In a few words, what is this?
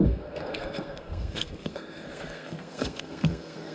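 fish handling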